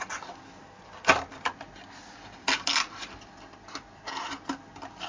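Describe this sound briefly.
A small cardboard box being handled.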